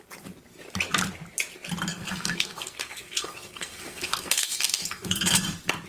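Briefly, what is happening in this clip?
Snow crab legs being snapped and cracked by hand: a run of sharp shell cracks and crackles, with wet squelching as the meat is pulled out of the shell.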